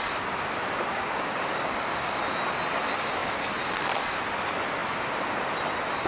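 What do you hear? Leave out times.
Tropical rainforest ambience.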